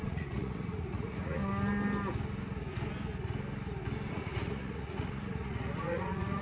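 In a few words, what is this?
cow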